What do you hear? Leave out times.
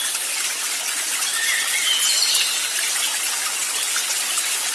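Steady sound of flowing, trickling water, with a few brief high chirps now and then.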